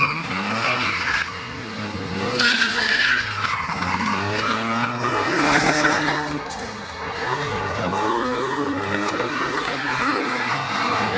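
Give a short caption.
Drift car engine revving up and down again and again as the car slides sideways, with tyres squealing on the tarmac.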